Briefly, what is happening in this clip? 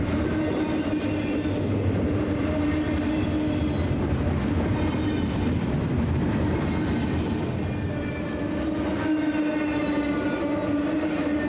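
Intermodal freight cars rolling past close by, a steady rumble and rattle of wheels on rail with a held squealing tone from the wheels.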